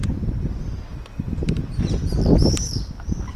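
A few high bird chirps, the clearest about two and a half seconds in and again near the end, over an uneven low rumble on the camera microphone.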